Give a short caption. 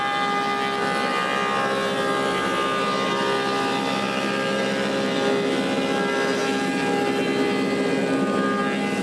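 Woodmaster 725 planer running with a steady multi-tone whine.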